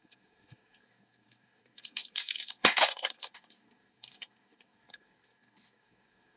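Trading-card pack wrapper crinkling and tearing as it is opened. It comes as a burst of crackling about two seconds in that lasts under two seconds, with scattered light clicks of cards being handled before and after.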